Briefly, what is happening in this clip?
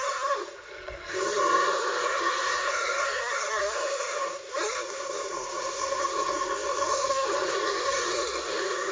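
A World War II-era steam locomotive's whistle blowing a series of long blasts, several notes sounding together as a chord.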